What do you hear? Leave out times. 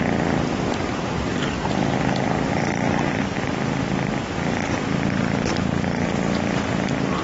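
Young cat purring close up.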